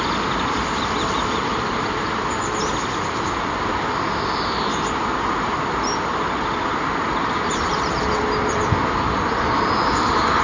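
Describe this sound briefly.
Garden ambience.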